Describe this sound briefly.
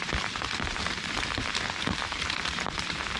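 Rain pattering on an umbrella over a steady hiss of rain on broadleaf foliage, with frequent irregular sharp drop hits, a few heavier drops louder than the rest.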